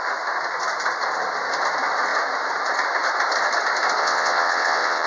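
G-scale model train running on track: wheels rattling and clicking over the rail joints, getting louder near the end.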